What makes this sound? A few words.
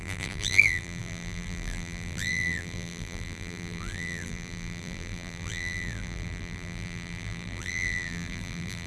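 kitten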